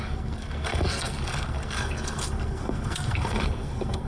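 Steady hum and hiss of a car's air conditioning running inside the cabin, with a few soft noises from sipping an iced drink through a straw about a second in and again near the end.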